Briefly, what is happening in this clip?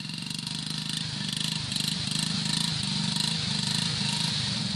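Riding lawn mower engines running steadily as lifted mowers on mud tyres are driven through mud.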